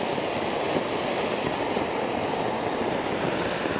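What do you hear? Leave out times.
King-size anar (flower-pot ground fountain firework) spraying a tall column of sparks, with a steady, loud rushing hiss.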